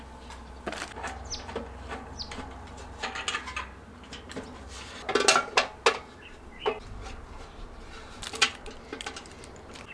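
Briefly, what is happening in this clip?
A new sheet-metal portable barbecue grill being assembled: a hex key turning bolts, and the steel legs and body clinking and knocking.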